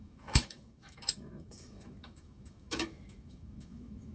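A metal spanner clicking and knocking against a bike pedal's spindle and crank arm as the loosened pedal is worked off. One sharp knock comes about half a second in, smaller ones a second later and about three seconds in, with light ticks between.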